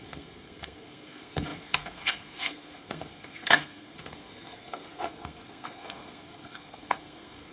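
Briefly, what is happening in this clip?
Small plastic model-building plates and a pointed tool handled on a work mat.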